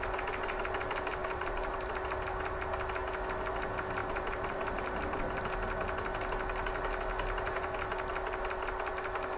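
A key on a clicky desktop keyboard tapped rapidly and evenly over and over, the usual way of trying to catch a PC's BIOS setup prompt during boot, over a steady hum.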